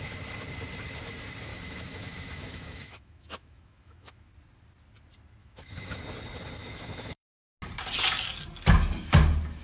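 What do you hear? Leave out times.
Wooden takabata hand loom being worked.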